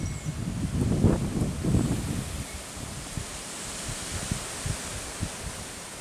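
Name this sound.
wind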